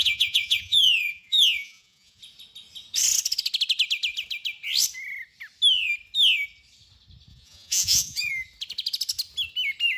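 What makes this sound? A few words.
bulbul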